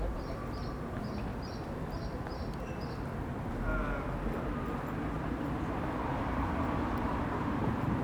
Grunowstraße, Berlin, Germany - Pankow Soundwalk anniversary in Covid-19 times: Extract 1 Moving from the station into residential streets
Extract 1: Moving from the station into residential streets. The 5 Pankow Soundwalks project took place during spring 2019. April 27 2020 was the first anniversary of walk1. So I walked the same route in celebration starting at Pankow S&U Bahnhof at the same time. The coronavirus lockdown has caused some changes. Almost no planes are flying (this route is directly under the flight path into Tegel Airport), the traffic reduced, although not by so much and the children's playgrounds are closed. Locally these make quite a difference. Five extracts of the walk recording can be found on aporee.
Deutschland, 27 April, 17:50